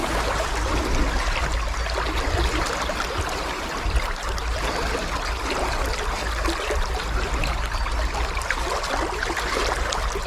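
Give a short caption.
Steady rushing of river current over a rippled stretch of water, with a constant low rumble underneath.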